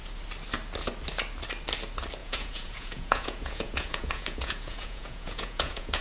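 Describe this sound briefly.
A deck of oracle cards shuffled by hand.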